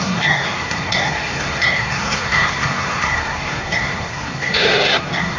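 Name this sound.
locomotive bell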